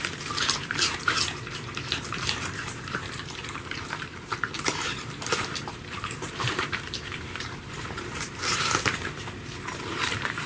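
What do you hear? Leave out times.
Pembroke Welsh corgis biting, tearing and chewing raw cabbage leaves: irregular crisp crunches and leaf crinkling, with chewing in between.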